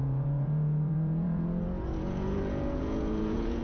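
Turbocharged Mazda Miata four-cylinder engine revving hard through a full-throttle pull, heard from inside the cabin, its pitch rising steadily. The wastegate is propped open and an intercooler pipe is disconnected, so the turbo is spinning without making boost.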